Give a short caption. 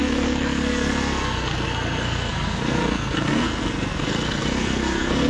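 KTM dirt bike engine running under changing throttle, its revs rising and falling.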